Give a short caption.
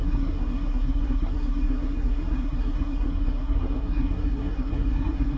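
Diesel engine of a heavy tracked forestry machine running loudly.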